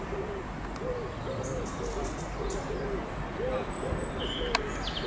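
A pigeon cooing, a steady run of soft low coos about two a second, over a faint background rumble. A single sharp click comes about four and a half seconds in, and faint high chirps of small birds come and go.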